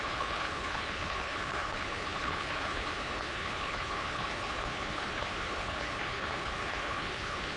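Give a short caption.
Steady, even hiss on the cockpit intercom audio, with no engine beat or other events coming through.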